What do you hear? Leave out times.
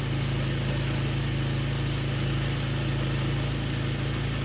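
8 HP Little Beaver earth auger's small engine running steadily under load as the auger bores through root-filled ground.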